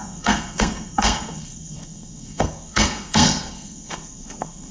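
Garlic cloves being crushed with a kitchen knife on a plastic cutting board: sharp separate knocks, four in quick succession in the first second and a half and three more about a second later, then only light taps.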